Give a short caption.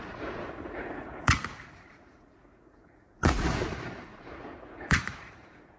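Pyro Diablo 'Dead Shot' 9-shot firework cake firing.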